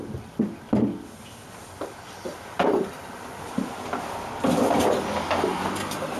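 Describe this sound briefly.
Handling noises on a wooden workbench: a few sharp knocks as the rebuilt brake caliper is moved about and set down on the bench.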